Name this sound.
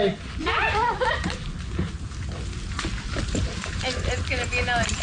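voices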